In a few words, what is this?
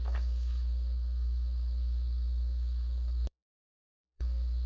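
mains hum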